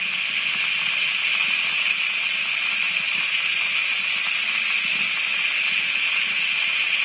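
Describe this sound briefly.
Water running steadily down a pocket sluice loaded with pay dirt and splashing into the tub in a kitchen sink: an even, unbroken hiss.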